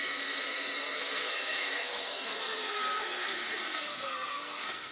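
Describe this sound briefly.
Small electric motors and rotors of an MJX F-Series mini RC helicopter running with a high whine and whir.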